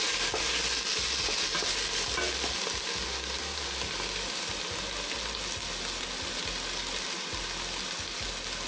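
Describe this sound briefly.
Sliced onions sizzling and frying in a hot stainless steel pot while a wooden spatula stirs and scrapes them; the onions are being sweated.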